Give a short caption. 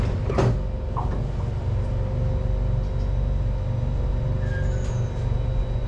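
Singapore MRT Circle Line train.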